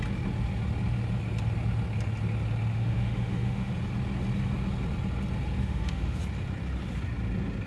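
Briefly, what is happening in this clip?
Old Isuzu Panther's engine running at low revs as the van rolls slowly, heard from inside the cabin as a steady low rumble.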